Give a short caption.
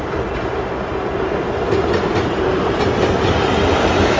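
TEM18 diesel shunting locomotive passing close by: its engine running steadily, with the wheels clicking over rail joints.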